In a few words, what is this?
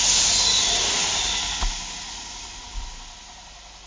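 train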